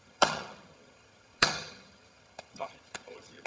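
Two sharp open-palm slaps down onto a cloth sandbag resting on a wooden stool, about a second apart, each with a short decay, in the manner of iron-sand palm striking. A few lighter taps follow near the end.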